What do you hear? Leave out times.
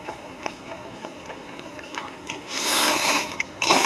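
Close-miked eating of Chinese food.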